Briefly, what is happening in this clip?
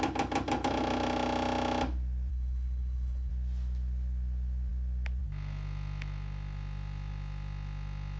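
Bass test tones played through a pair of bare 1990s Citroën Xantia factory car speakers.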